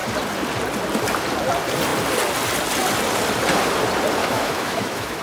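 Small sea waves washing onto a pebble beach: a steady hiss of surf with a few light clicks of stones.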